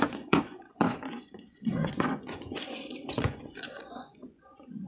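A plastic Bluetooth speaker housing being handled, with a string of irregular knocks, clicks and scrapes as a replacement rocker switch is pushed into its cut-out hole.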